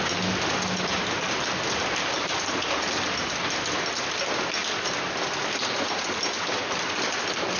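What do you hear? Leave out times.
Steady rain: a dense, even patter of many small drop hits that runs on without a break.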